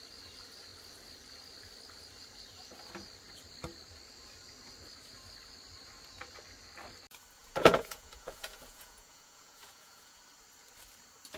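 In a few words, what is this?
tool strikes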